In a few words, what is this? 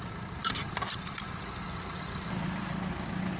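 engine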